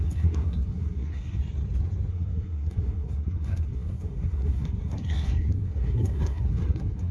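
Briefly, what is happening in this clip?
Car driving, heard from inside the cabin: a steady low rumble of engine and road noise.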